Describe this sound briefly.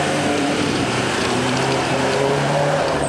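Engine of an off-road Toyota Hilux pickup running and revving under load through a muddy course, its pitch rising and falling.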